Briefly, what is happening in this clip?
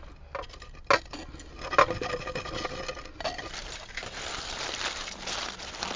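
Cooked rice poured and spooned onto a metal serving tray, the grains pattering and clinking on the metal. Later, aluminium foil crinkling and tearing as it is unwrapped, in several long rustling spells.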